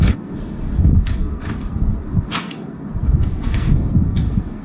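Light metal clicks and knocks with some sliding and rustling, as a mountain bike's headset top cap and stem are worked off the fork's steerer tube. The clicks come irregularly, about half a dozen of them.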